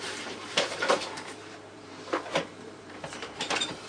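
Rummaging: a few short knocks and light clicks of small objects being moved about.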